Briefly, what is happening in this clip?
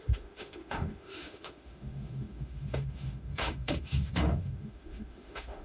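Plastic containers handled inside a refrigerator, knocking and being set down on its glass shelves: a series of sharp knocks and clatters.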